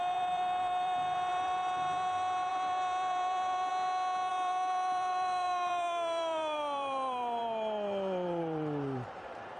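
A football commentator's drawn-out goal call: one long, high shout held on a steady pitch for about six seconds, then sliding down and breaking off about nine seconds in, over faint crowd noise.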